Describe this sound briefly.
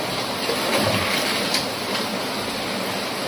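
Steady rushing noise of floodwater.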